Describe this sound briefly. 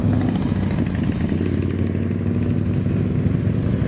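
Motor vehicles of a convoy going by one after another, their engines running and revving in turn.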